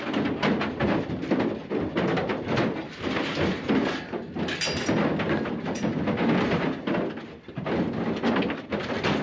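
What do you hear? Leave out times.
Heifers being loaded into a livestock trailer: repeated knocks and bangs from hooves and bodies against the trailer floor, panels and gates, with people's voices under it.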